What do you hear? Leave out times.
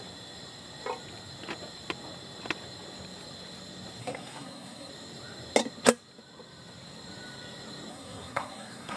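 Handling sounds at a portable butane gas stove.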